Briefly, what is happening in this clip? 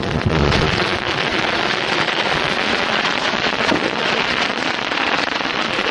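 Class 4 display firework shells bursting overhead.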